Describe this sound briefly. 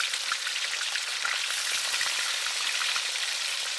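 Fish pieces frying in hot oil in a metal wok.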